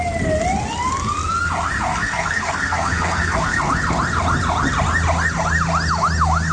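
Emergency vehicle siren: a long falling wail that turns and rises, then switches about one and a half seconds in to a fast yelp of about three to four sweeps a second, over a low steady rumble. It cuts off suddenly at the end.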